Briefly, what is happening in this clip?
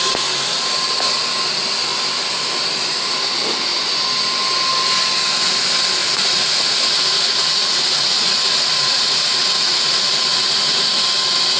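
Steady hiss of a seven-head brass multi-jet burner's flames, burning a mix of compressed air, HHO gas and hexane, with a thin steady whine underneath.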